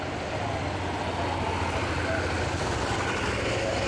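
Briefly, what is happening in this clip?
Motorcycles riding past on the road.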